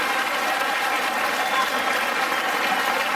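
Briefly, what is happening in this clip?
Audience applauding steadily in reaction to a comedian's punchline.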